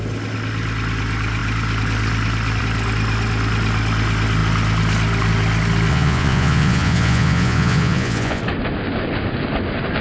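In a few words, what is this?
tractor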